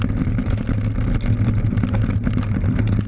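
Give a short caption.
Cyclocross bike ridden fast over bumpy grass, heard from a camera mounted on the bike: a loud, steady rumble of tyre and frame vibration and wind, with scattered clicks and rattles from the bike.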